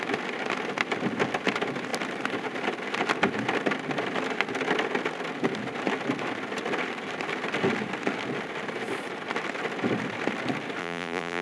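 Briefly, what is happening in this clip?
Steady rain falling on a car, a dense patter of drops heard from inside the cabin.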